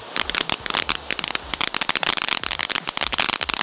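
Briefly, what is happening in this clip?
Ice Cream Cone firework fountain burning with a steady rushing hiss of sparks.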